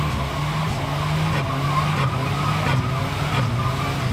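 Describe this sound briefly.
Car doing a burnout: its engine held at steady high revs while the driven tyres spin and squeal on the asphalt.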